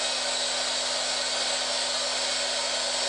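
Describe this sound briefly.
MX-180D 7x12 mini metal lathe running steadily at one speed while its tool turns down a spinning aluminium bar, a continuous even machine whine with a steady hum under it.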